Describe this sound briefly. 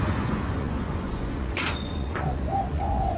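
A dove cooing, a few short low coos, over a steady low rumble.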